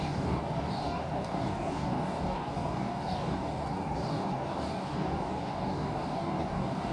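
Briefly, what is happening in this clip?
Interior running noise of an SMRT C651 Siemens electric train under way: a steady rumble of wheels on rail and car body, with faint scattered ticks.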